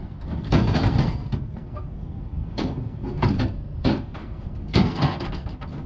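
About six bangs and clatters at uneven intervals over a steady low rumble: heavy fairground equipment being handled and put up.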